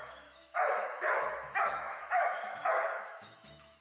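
A dog barking: five sharp barks in quick succession about half a second apart, then a short pause and one more bark near the end.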